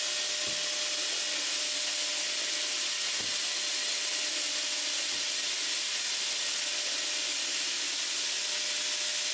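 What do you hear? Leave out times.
Vacuum cleaner running steadily: a constant motor whine over a loud rush of air.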